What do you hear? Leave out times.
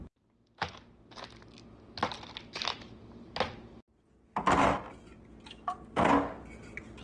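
Food packaging crinkling and plastic food containers being handled, set down and their lids pressed shut: a string of separate rustles and clacks.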